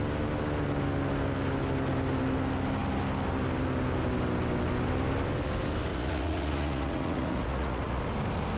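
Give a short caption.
Paramotor engine and caged propeller running at close range, its pitch rising and falling several times.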